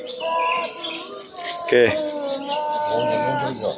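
Birds chirping and calling, a mix of short high chirps and longer held calls.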